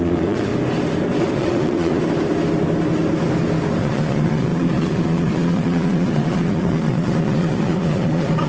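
Harbour tug's diesel engines running steadily under load, heard from inside the wheelhouse as a loud, even drone while the tug pushes its bow against a container ship's hull.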